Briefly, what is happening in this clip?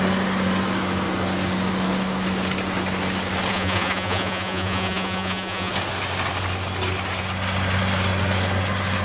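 John Deere 9620T tracked tractor's 500 hp diesel engine running at a steady working speed under load, pulling a 30-foot McFarlane reel disk.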